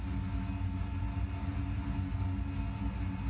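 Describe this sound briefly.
Dance soundtrack of a steady, loud, low machine-like drone, with several held tones sounding above the rumble.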